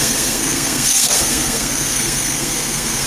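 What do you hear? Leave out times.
Steady low hum and hiss of room or recorder noise.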